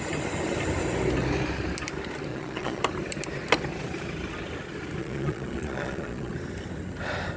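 Wind rushing over the bike-mounted camera's microphone and tyre noise as a bicycle rolls along a concrete road, with a few sharp clicks between about one and a half and three and a half seconds in.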